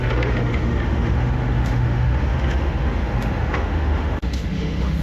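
Scattered light clicks and taps of steel reinforcing bars being handled, one sharper click near the end, over a steady low machinery hum.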